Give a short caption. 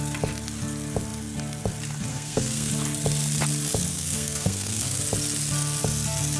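Bacon-wrapped venison burger dogs sizzling and hissing on a hot grill, with fat dripping into the flames and many small pops and crackles.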